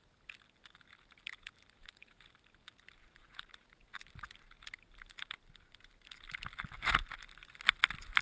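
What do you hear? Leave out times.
Skis running and scraping through snow, heard from a helmet-mounted GoPro.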